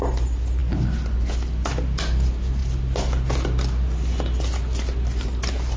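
A deck of archetype cards shuffled by hand: a run of irregular soft clicks and slaps as the cards are cut and dropped over one another, over a steady low hum.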